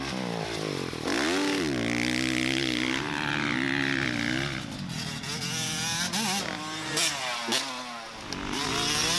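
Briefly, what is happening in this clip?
Dirt bike engine revving hard and easing off over and over, its pitch climbing and dropping as the bike accelerates, shifts and slows around a motocross track.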